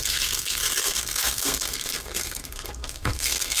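Foil trading-card pack wrappers crinkling and rustling in irregular bursts as packs are handled and opened by hand, with a single light knock a little before the end.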